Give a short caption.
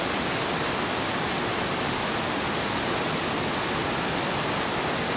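Waterfall: water rushing and splashing over rocks in a loud, steady roar.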